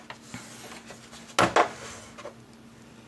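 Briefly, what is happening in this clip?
Hands handling a plastic scale model airplane and a metal pin vise on a tabletop: faint scratching and small ticks.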